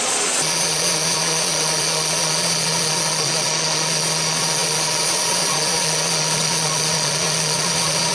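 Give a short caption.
Milling machine running, its 4 mm jobber drill boring through a cast iron backing plate: a steady machine whirr.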